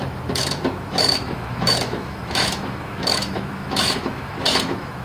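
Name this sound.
ratchet wrench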